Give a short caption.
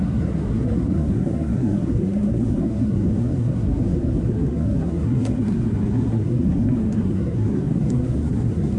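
Jet airliner's engines and rushing airflow heard from inside the passenger cabin during the climb after takeoff: a loud, steady rumble, with faint whining tones over it that come and go.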